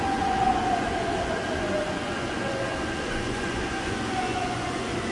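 Seoul Subway Line 5 train braking as it pulls into a station, heard from inside the car: a low rumble from the running train, with a whine that glides down in pitch as it slows.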